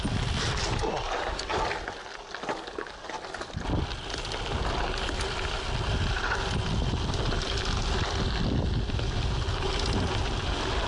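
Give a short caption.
Wind buffeting an action camera's microphone while a Giant TCX gravel bike on 38 mm WTB Riddler tyres rides a dirt trail, with rumble and frequent knocks and rattles from bumps.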